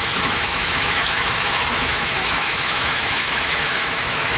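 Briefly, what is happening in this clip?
Battered fish pieces, king oyster mushrooms and onion sizzling steadily in a salty soy and oyster sauce in a wok over high heat, stirred and tossed with a plastic slotted spoon.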